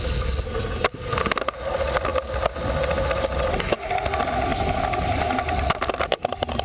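Stunt scooter wheels rolling over the park floor, picked up through a camera mounted on the scooter: a steady rolling hum that steps higher about halfway through, with a few sharp knocks.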